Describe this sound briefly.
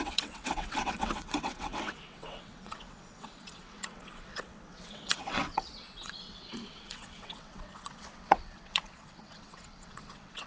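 Close-up chewing of steak, with a serrated steak knife scraping and clicking against a wooden cutting board as the meat is cut.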